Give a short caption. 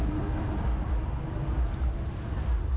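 Street traffic noise: motorbike and car engines running in slow, crowded traffic.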